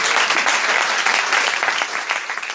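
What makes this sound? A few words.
applause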